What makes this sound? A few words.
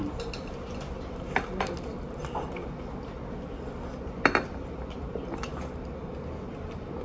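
cutlery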